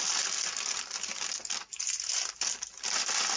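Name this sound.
plastic bag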